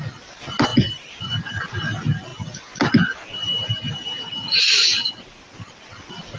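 Computer mouse clicking three times, each click a quick double snap, then a short hiss about four and a half seconds in, over a faint thin steady whine.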